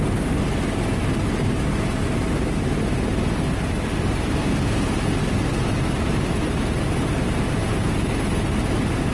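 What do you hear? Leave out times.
Helicopter engine and rotor noise heard from inside the cabin in flight: a loud, steady drone with a faint steady whine over it.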